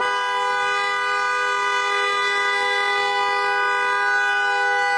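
Basketball game-clock horn sounding one long, steady blast of about five seconds, a flat chord of two pitches, starting just after the start and cutting off at the end; the buzzer that marks the end of play.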